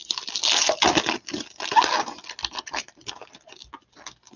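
Foil wrapper of a 2020 Donruss football trading card pack being torn open and crinkled by hand. The crackling is loudest in the first two seconds or so, then thins to light rustles and small clicks.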